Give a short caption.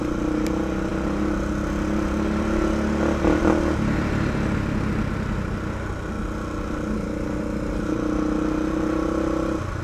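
2005 Honda 400EX ATV's single-cylinder four-stroke engine running while riding, its pitch shifting up and down several times with the throttle.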